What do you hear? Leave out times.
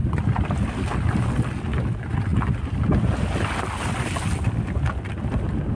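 Wind buffeting the microphone at the open window of a moving car, over the low rumble of the car on the road.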